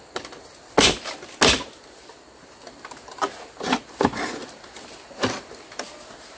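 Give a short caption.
A series of irregular sharp knocks and taps.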